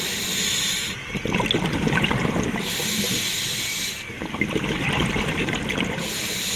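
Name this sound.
scuba regulator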